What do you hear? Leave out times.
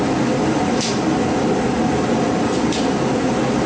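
A steady mechanical drone, like a fan or blower, running loudly, with a handful of brief sharp rips of masking tape being pulled from the roll and torn while the tape is laid.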